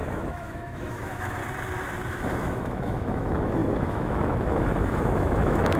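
Loud, steady rushing noise of a downhill run on snow: wind buffeting the microphone of a glasses-mounted camera, mixed with the scrape of sliding over the snow.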